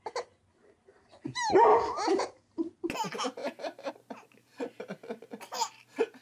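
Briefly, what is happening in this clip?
A dog barking and a baby laughing out loud in bursts.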